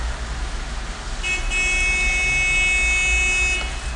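A horn sounding one held note of about two and a half seconds, starting about one and a half seconds in, over a steady low hum.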